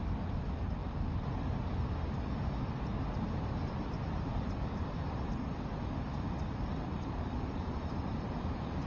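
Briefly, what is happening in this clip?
Steady rushing background noise outdoors, with faint, quick, high ticks scattered through it.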